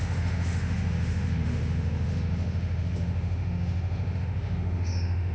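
Ride-on lawn mower's engine rumbling, a steady low drone that holds even throughout.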